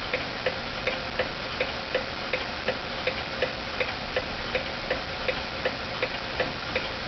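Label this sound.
clock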